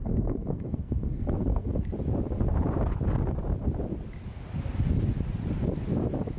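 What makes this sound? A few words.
horse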